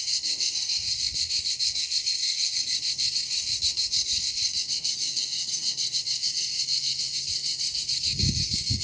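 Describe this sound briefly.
Chorus of cicadas, a steady high-pitched buzz.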